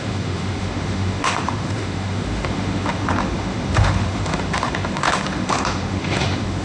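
Light, irregular plastic clicks and clacks, about eight, as colouring markers are picked through and handled, over a steady low hum.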